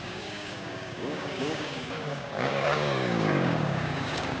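Motocross dirt bike engines revving up and down as two bikes ride over and down a dirt hill, the pitch rising and falling several times with the throttle.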